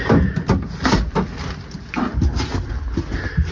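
Hinged plastic cover of an RV power converter and breaker panel being pushed shut: a series of sharp clicks and knocks, loudest at the start. Near the end, a wooden closet door clicks as it is opened.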